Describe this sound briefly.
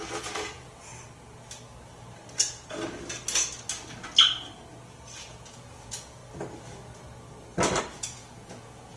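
African grey parrot rummaging among his toys in a wooden kitchen drawer: scattered knocks, rattles and scrapes of plastic and wicker toys against the drawer's wood.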